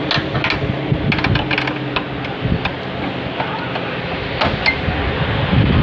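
Scattered light metallic clicks and clinks of a hand wrench and hands on a motorcycle's metal parts, the sharpest click about four seconds in.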